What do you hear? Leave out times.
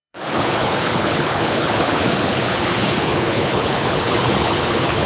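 Water falling in a sheet down a tiled wall into a churning pool: an ornamental water-wall fountain.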